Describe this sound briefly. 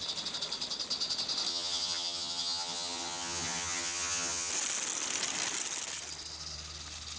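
A garden-railway train running past: the small locomotive and its wooden wagons clatter and rattle along the track, growing louder as it draws near and easing off as it moves away.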